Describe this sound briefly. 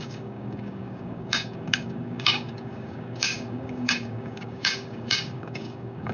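Chef's knife chopping mushrooms on a wooden cutting board: about ten sharp, irregular chops.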